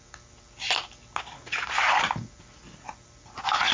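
Tarot cards being shuffled and handled: a few short papery swishes, a longer one about halfway through and another near the end.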